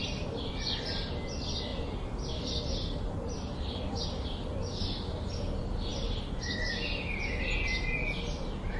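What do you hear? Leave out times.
Birds chirping.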